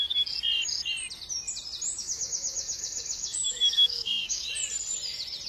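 Songbirds chirping and trilling: quick runs of high, rapidly repeated notes in several different phrases, cutting off abruptly at the end.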